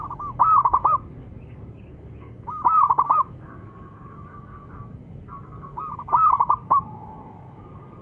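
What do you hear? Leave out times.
Zebra dove (perkutut) cooing.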